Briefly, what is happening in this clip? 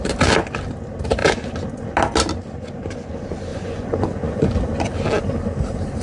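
A kitchen knife cutting fennel bulbs on a wooden cutting board: irregular sharp knocks of the blade against the board, with a few longer slicing strokes.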